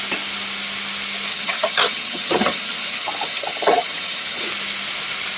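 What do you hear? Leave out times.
Shredded cabbage and carrot stir-frying in a nonstick wok: a steady sizzle, with frequent short knocks and scrapes of a wooden spatula against the pan as the vegetables are tossed.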